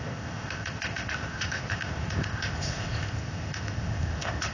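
Plastic spoon clicking and tapping against a plastic container while stirring grated lemon peel in olive oil: about a dozen irregular sharp clicks, bunched between one and two and a half seconds in, with a few more near the end.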